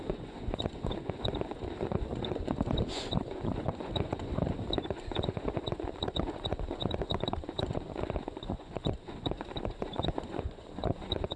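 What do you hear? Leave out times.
Scott Speedster CX cyclocross bike's tyres rolling through fresh snow at a steady pace, a dense continuous crunching and crackling, with storm wind on the microphone.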